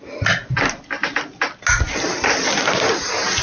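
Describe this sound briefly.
Hands smooth fusing paper and cloth flat with light rustles and taps.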